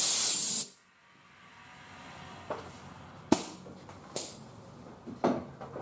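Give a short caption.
Compressed-air blow gun blasting air to blow dirt off a transmission case.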